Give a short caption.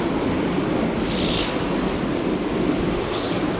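Steady wind rumble on the camera microphone.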